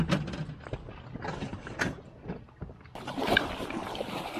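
A few knocks and clicks of gear being handled in a fishing raft. About three seconds in, a steady rush of water splashing beside the raft starts suddenly.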